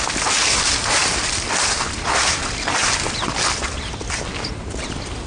La Hulpe, Belgique - Dead leaves
Walking in a huge carpet of dead leave, in a marvellous forest.